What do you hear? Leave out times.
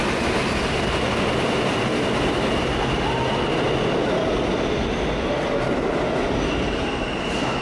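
New York City Subway R160 train pulling out of an underground station and picking up speed past the platform.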